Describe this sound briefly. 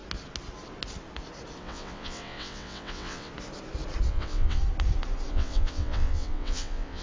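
Chalk writing on a blackboard: scratchy strokes and frequent sharp taps of the chalk on the board.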